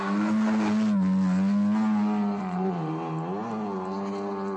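Rally car engine running at high revs, loudest in the first half, its pitch wavering up and down as the throttle is worked; the sound cuts off suddenly at the end.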